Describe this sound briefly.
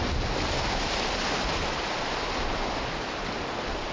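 Sea waves surging and breaking in a snowstorm, with strong storm wind buffeting the microphone.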